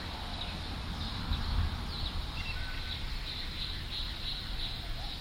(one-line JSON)
{"title": "桃源國小, Puli Township - Next to the stream", "date": "2015-04-29 08:15:00", "description": "Dogs barking, Traffic Sound, Birdsong, Next to the stream", "latitude": "23.94", "longitude": "120.93", "altitude": "474", "timezone": "Asia/Taipei"}